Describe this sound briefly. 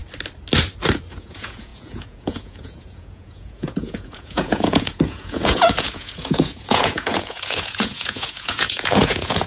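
Clear plastic shrink wrap being torn and peeled off a boxed disc set, crinkling and crackling in irregular spurts.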